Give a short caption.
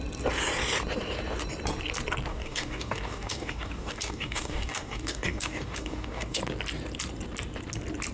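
A person eating close to the microphone: steady chewing with wet mouth clicks and crunching bites.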